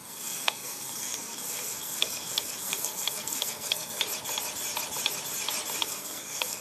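Rotary table being indexed by hand through 72 degrees, a fifth of a turn: its handwheel cranked round steadily, giving a light, even click about three times a second.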